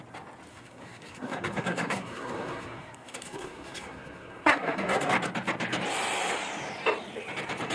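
A small plastic bag of screws crinkling and rustling as it is handled, with small clicks of screws, and a sudden louder crinkle about halfway through.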